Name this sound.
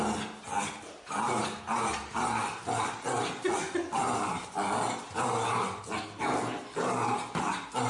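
dog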